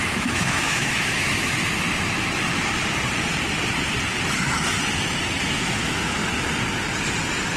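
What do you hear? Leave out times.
Small sea waves breaking and washing up onto a sandy beach: a steady surf hiss with a few slightly louder swells.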